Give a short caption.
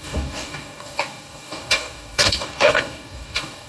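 A tin of black pepper shaken and tapped over a pot.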